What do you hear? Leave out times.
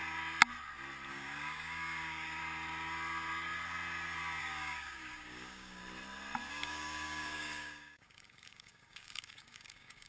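Ski-Doo Tundra snowmobile engine running under throttle in deep powder, its pitch wavering.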